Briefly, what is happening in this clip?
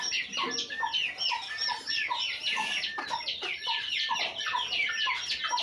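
A flock of Aseel chicks peeping continuously, many thin high cheeps overlapping without a break.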